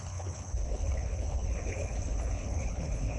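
Low, distant rumble of a Delta IV Heavy rocket's three RS-68A engines, growing stronger about half a second in. A single sharp click comes just after the start, and insects chirr faintly.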